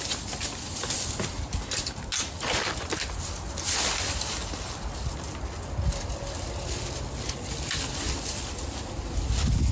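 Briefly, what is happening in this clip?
Dry, dead plant stems and leaves being pulled and gathered by hand: irregular rustling, crackling and occasional sharp snaps and clicks.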